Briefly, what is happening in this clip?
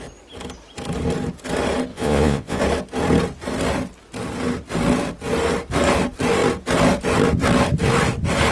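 Handsaw cutting a kerf about half an inch deep across a timber beam for a dovetail shoulder.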